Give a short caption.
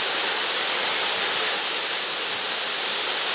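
Waterfall rushing, a steady, unbroken roar of falling water.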